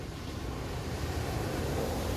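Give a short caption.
Freight train of autorack cars rolling past: a steady rumble and rush of steel wheels on the rails.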